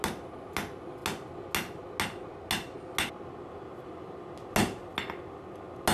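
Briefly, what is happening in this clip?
Hand hammer striking a red-hot bar of 3/4-inch round mild steel on a Nimba Titan anvil, drawing out a tapered point.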